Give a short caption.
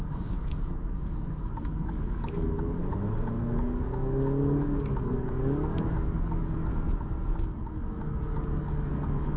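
Interior sound of a 2022 Alfa Romeo Giulia Veloce's 2.0 turbocharged four-cylinder engine under way at motorway speed over a steady road and tyre rumble. The engine note rises in steps a few times as the car accelerates through the gears and holds steady at cruise in between.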